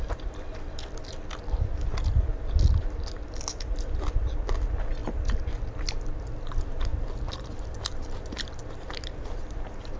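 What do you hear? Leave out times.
A person chewing and biting mouthfuls of rice mixed with dal saag and vegetable curry, eaten by hand: a continuous run of close chewing sounds, with a few sharper, louder bites.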